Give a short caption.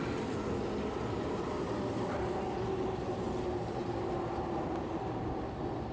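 Keihan 6000-series electric commuter train pulling into a station, its wheels rumbling on the rails and its motors whining. The whine falls slowly in pitch as the train slows to stop.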